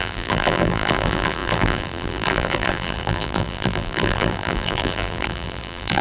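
Small irregular clicks and scrapes of hand tools working electrical wire: wire cutters cutting and stripping a red wire, then a screwdriver tightening it into a breaker terminal in a panel. The clicks come louder and closer together about six seconds in.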